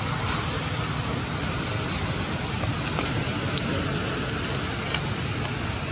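Steady low rumble with a hiss over it, outdoor background noise with no distinct event, and a faint thin high whine held throughout.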